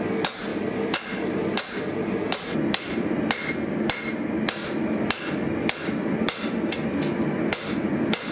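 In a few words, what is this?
hammer and anvil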